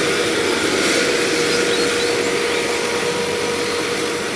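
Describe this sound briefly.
Volvo crawler excavator running: steady diesel engine and machine noise with a constant hum held at one pitch.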